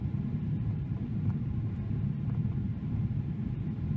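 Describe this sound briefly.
Steady low rumble of a Boeing 777-300ER's GE90 engines and the airflow, heard inside the passenger cabin on approach.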